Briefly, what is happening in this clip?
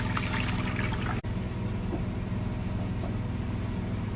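Onions frying in hot oil in a pot, sizzling steadily, with a few clicks from stirring against the pot. A steady low hum runs underneath.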